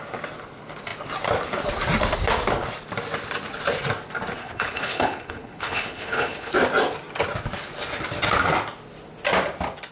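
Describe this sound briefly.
Hands untying string and pulling plastic toy-kit parts free of a cardboard backing: irregular clicks, knocks and scraping of plastic against cardboard, with rustling.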